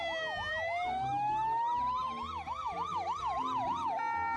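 Emergency-vehicle sirens sounding together: a fast up-and-down yelp overlapping a slower wail that falls, then rises. Near the end they switch to a steady tone.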